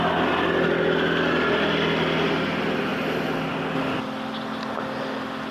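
A motor vehicle passing on a nearby road: its engine and tyre noise swell to a peak about a second in, then fade away slowly.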